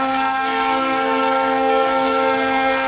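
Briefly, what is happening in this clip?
A Leslie RS-3L three-chime air horn on a Norfolk Southern SD80MAC sounds a long blast, a short one and another long blast as the train approaches a grade crossing. The crossing signal's warning bell rings steadily throughout.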